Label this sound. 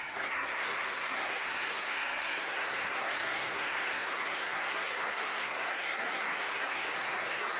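audience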